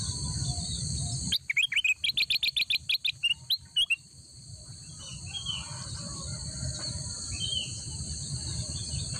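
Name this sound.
bulbul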